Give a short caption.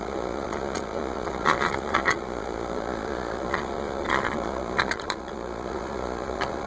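Short sharp clicks and taps, about a dozen scattered irregularly, as 1:55-scale die-cast metal toy cars are handled and nudged against each other and a hard surface, over a steady background hiss and hum.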